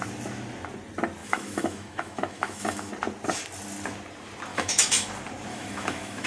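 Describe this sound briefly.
Plastic push-down soap dispenser being pressed repeatedly by hand.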